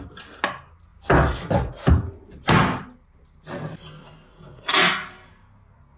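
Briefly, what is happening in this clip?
Hollow wooden knocks and thuds from an old wooden chest being handled, its lid shut and the metal hasp chain on it moved.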